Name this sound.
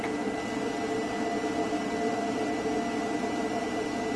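hum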